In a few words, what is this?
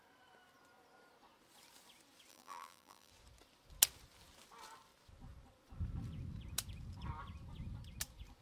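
chicken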